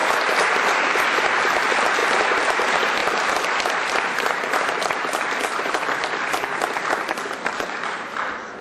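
Audience applauding: dense clapping that tails off about eight and a half seconds in.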